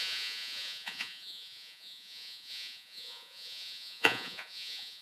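Sticky, half-set homemade slime being kneaded and pulled out of a bowl by hand, with a few sharp wet smacks: one about half a second in and two near the end.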